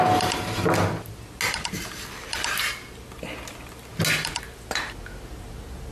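Metal utensils and dishware clinking against a steel pan: several sharp clinks with a short ring, some coming in quick pairs and triples.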